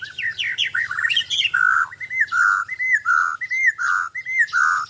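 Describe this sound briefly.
White-crowned shama (Bornean murai batu) singing.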